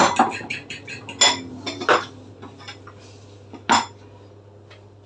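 A metal fork beating egg in a ceramic bowl: a quick run of clinks, about six a second, for the first second or so, then three separate knocks of the fork on the bowl, the last about four seconds in.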